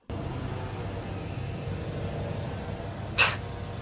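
TV drama soundtrack ambience: a steady low mechanical hum with hiss, cutting in abruptly just after the start, with one brief sharp sound about three and a half seconds in.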